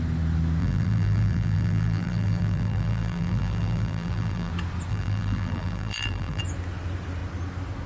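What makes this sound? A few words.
hum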